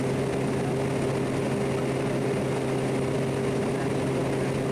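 Quest Kodiak 100's PT6A turboprop engine and propeller running steadily in flight, heard from the cockpit as an even drone with a few steady low tones.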